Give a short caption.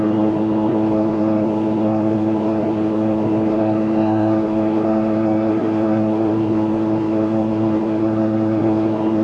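CGS Hawk ultralight's engine and propeller running steadily in flight, heard from inside the cockpit, holding one constant pitch and level throughout.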